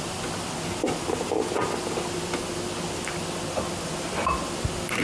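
Scattered light clicks and taps of a metal spoon against a ceramic bowl, a few about a second in and a quick cluster near the end, over a faint steady hum.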